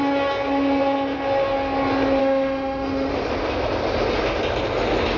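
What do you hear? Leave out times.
Electric local train (EMU) sounding its horn in several long, steady blasts with short breaks.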